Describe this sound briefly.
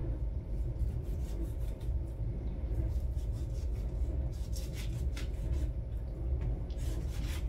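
Kitchen knife slicing raw lamb away from the bone, held against a plastic cutting board.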